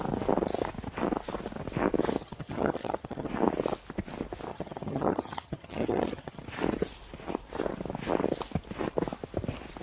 Walking in snow x
Walking in snow. Germany / Kiel / Winter 2022
field-recording, foot, footsteps, snow, walk, walking, winter